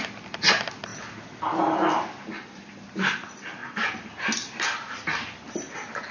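A Havanese puppy and a miniature schnauzer play-fighting on a rug: short scuffles and dog sounds, the longest of them about one and a half seconds in.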